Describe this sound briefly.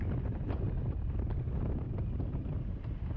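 Heavy wind buffeting on the microphone of a moving Triumph 900cc motorcycle, with the engine running steadily underneath at cruising speed. A faint, steady high whine sits above the rumble.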